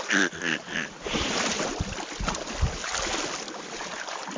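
Creek water sloshing and splashing around legs and boots as someone wades through it, in irregular steps, with wind on the microphone. A short voice sounds near the start.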